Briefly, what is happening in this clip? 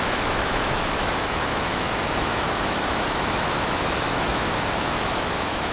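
Steady, even hiss of background noise.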